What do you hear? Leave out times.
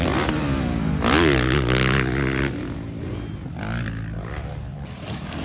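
Dirt-bike engines revving hard in several bursts, the pitch rising and falling as riders accelerate up a hill and along a trail.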